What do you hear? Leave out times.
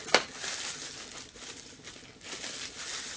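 A clear plastic packing bag crinkling and rustling as a circuit board is pulled out of it by hand.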